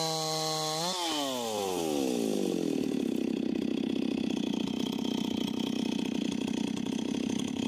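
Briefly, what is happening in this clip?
Stihl MS 260 Pro chainsaw with an opened-up muffler and a single-raker carbide chain, running at high revs as it cuts through a log.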